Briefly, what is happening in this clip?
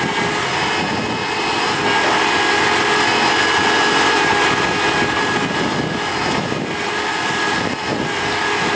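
A TAFE tractor's diesel engine running steadily while it drives a tractor-mounted backhoe digging soil and loading it into a trailer.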